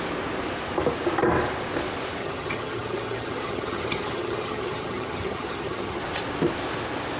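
A hexagonal resin-coated painting panel knocking against the work table as it is set down, a few knocks with the loudest about one and a half seconds in, followed by faint rubbing of a paper towel wiping its edge and one lighter knock near the end.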